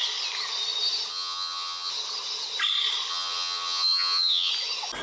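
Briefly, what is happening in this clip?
Philippine trogon calling.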